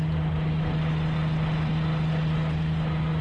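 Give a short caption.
Tractor engine running steadily under way, heard up close from the tractor itself.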